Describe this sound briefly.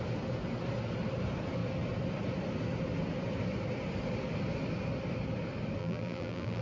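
Lionel O gauge model steam locomotives running on three-rail track, a steady rolling noise of wheels on the rails and the motor.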